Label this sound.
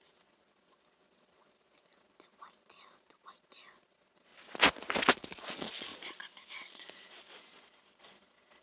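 whispering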